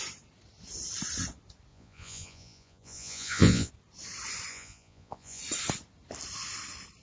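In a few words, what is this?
dog breathing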